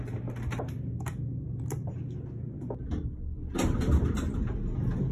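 Metal clicks and knocks from a hotel room door's swing-bar latch being handled. About three and a half seconds in, this gives way to the steady low hum of an elevator car, with light ticks and rattles.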